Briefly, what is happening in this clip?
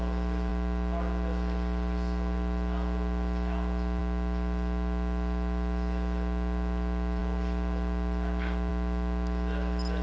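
Loud, steady electrical mains hum with a stack of harmonics, unchanging throughout. A faint, distant voice comes through it now and then: an off-microphone question from the audience.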